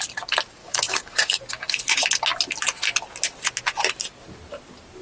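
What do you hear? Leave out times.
Foil-lined paper wrapper of a small Excellent ice cream piece crinkling as it is peeled open by hand.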